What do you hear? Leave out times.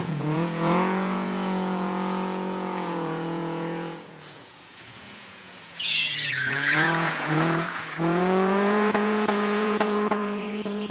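Rally cars passing one after another as they slide through a corner, engines revving hard and rising in pitch through the gears as they pull away. There are short breaks between cars.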